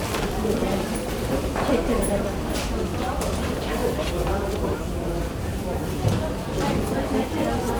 Soundscapes > Urban
Sophia open air market
Sophia open air vegetable market, morning time People, men an women are talking , child, movements. Not many people, Anybody knows what people say?
Bulgaria, field-recording, market, people, Sophia, talking, voices